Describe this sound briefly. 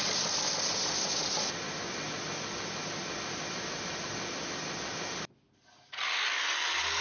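A stationary belt sander runs with a steady high whine as a wooden case is sanded against it.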